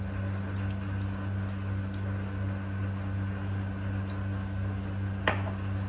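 Steady low electrical hum, like an appliance running, with a faint sharp click about five seconds in.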